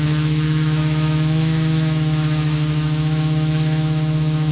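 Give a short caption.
Multirotor drone's electric motors and propellers humming steadily, heard through the onboard camera.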